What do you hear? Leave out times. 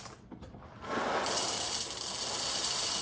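Whole coffee beans poured from a bag into an espresso machine's plastic bean hopper.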